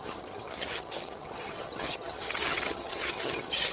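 Nylon backpack fabric rustling and rubbing in irregular scrapes as a tarp is stuffed and pressed down into the pack's front pouch.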